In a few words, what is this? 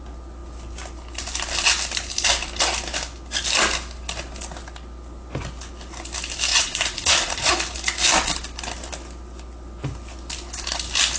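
card pack wrapper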